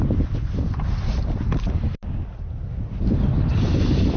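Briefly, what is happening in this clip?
Wind buffeting the microphone on a kayak out on rippled sea water, a steady low rumble with a few short water splashes.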